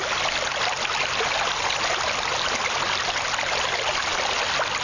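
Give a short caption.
Steady, even rushing noise like flowing stream water, without any change or separate events.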